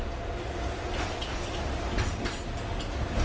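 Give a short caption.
Tatra T4D tram running, heard from inside the passenger car.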